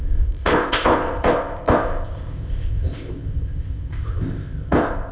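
Marker tapping on a board while writing: a run of sharp taps about half a second in and another cluster near the end.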